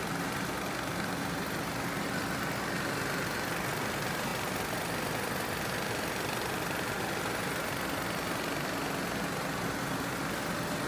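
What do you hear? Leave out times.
Welding-electrode coating machinery running steadily, with rods fed through the flux coating press and carried along on belt conveyors. It makes a constant loud mechanical din with a steady hum underneath, unchanging throughout.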